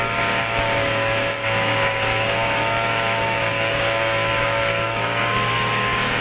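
A small engine running steadily at an even speed, a constant drone that holds its pitch.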